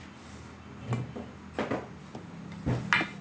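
Wooden rolling pin rolling and knocking on a floured work table as pizza dough is rolled out: a handful of dull knocks about a second apart, the loudest a little past two and a half seconds in, over a steady low hum.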